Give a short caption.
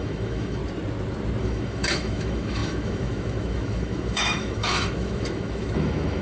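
Kitchen clatter.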